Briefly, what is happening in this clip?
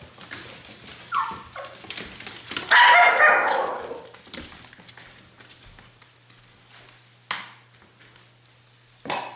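Alaskan Klee Kai 'talking' in excitement over food: a run of short whines and yips.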